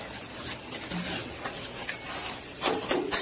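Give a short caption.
Footsteps on concrete with the clinking and jangling of metal duty gear, picked up by a chest-worn body camera.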